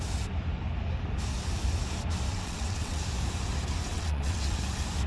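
Allis-Chalmers farm tractor's engine running as it drives slowly past, under a steady rushing hiss.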